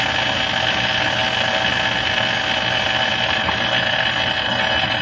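Vintage Sunbeam stand mixer running at a steady speed, its electric motor giving an even hum as the beaters whip thick chocolate brownie batter in the bowl.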